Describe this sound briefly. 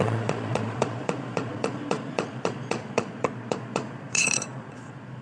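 A car engine idling, a steady low hum that cuts off abruptly.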